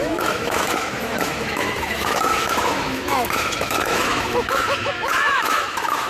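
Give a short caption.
Pickleball paddles hitting the hard plastic ball and the ball bouncing on the court, short sharp pops scattered through the rallies, over steady chatter and calls from players in a large indoor court hall.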